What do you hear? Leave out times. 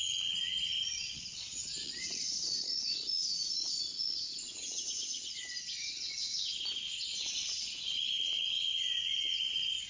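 Woodland birdsong: several songbirds singing over one another.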